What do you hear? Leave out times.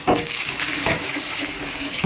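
Kitchen tap running into a sink while something is rinsed under it, with three knocks along the way.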